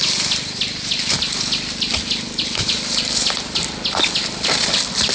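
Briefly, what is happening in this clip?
Dry bamboo leaves and twigs rustling and crackling, with many irregular sharp snaps throughout.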